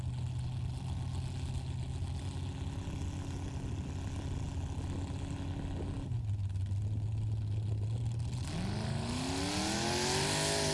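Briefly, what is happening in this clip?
Mud bog pickup truck's engine running steadily.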